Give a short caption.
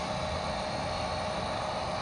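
Sound-equipped HO scale model diesel locomotive running.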